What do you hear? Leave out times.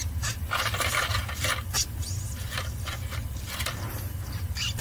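Handling noises of plastic toy figures being moved about on carpet around a crinkled aluminium-foil nest.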